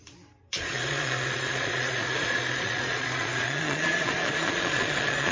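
Electric mixer grinder with a steel jar grinding soaked urad dal with garlic, green chillies and spices into a paste. The motor switches on abruptly about a second in and runs loud and steady, its hum rising slightly in pitch about four seconds in.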